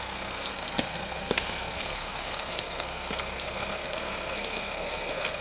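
Lifted Jeep Wrangler JL's engine running at low revs as it crawls up a slope, with scattered sharp cracks of twigs and forest-floor debris snapping under the tyres.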